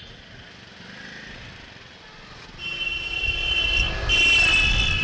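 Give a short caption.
Vehicle horns honking in slow street traffic.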